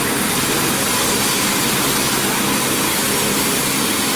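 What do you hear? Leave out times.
150W CO2 laser cutting machine cutting 5mm plywood: a steady, even rushing noise with a low hum under it, the blowers and motors of the running cutter.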